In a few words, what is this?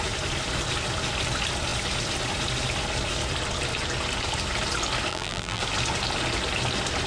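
frying food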